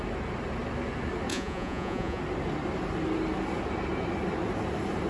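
Jubilee line tube train heard from inside the carriage in a tunnel: a steady rumble and hiss of the train running, with a faint wavering hum and a single click about a second in.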